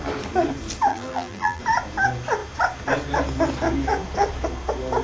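Two-week-old Old English Sheepdog puppies squeaking and whimpering in quick short cries, several a second, as they jostle to nurse from their mother. A low steady hum joins about two and a half seconds in.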